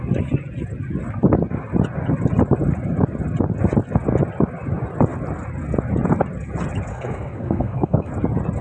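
Safari jeep driving over a rough gravel forest track: a steady low rumble of engine and tyres, with frequent short knocks and rattles from the bumps.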